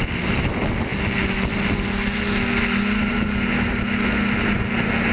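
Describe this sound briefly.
Tricopter's electric motors and propellers humming steadily in flight, heard from a camera mounted on the craft, with wind rushing over the microphone.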